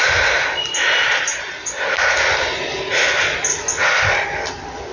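Breathing close to the microphone, a soft puff about every second, with one sharp click about one and a half seconds in.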